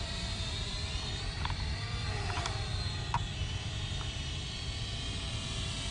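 Small camera drone's propellers and motors whining steadily in flight, the pitch drifting a little. A single sharp click about three and a half seconds in.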